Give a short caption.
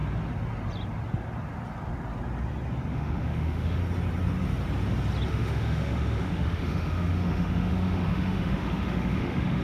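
Car moving slowly, a steady low engine and road rumble.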